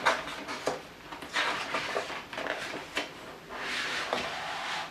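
Paper pages and cover of a picture book being turned by hand: rustling and flapping of paper in several separate swells, with a few light clicks.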